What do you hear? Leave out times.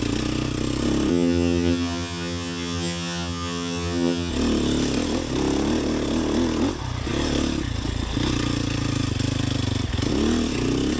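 Sherco 300 SEF's single-cylinder four-stroke engine under constant throttle changes on trail, revs rising and falling, with several short dips where the throttle is closed. Light rattling comes from the bike over rough ground.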